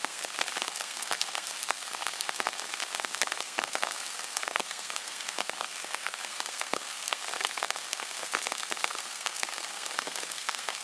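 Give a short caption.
Steady rain falling, heard as a dense hiss crowded with the small ticks of individual drops.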